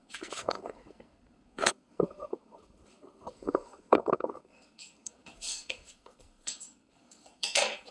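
Handling noise: scattered light clicks, taps and rustles of small objects being moved about, with a few sharper knocks about one and a half and four seconds in.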